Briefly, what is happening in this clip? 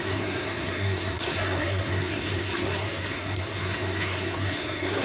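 Meat stock being poured from a steel bowl into a kadai of mutton curry, trickling and splashing into the gravy.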